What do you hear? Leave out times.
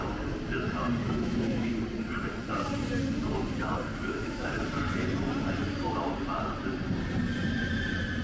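ICE 1 high-speed train rolling into the platform and braking to a halt.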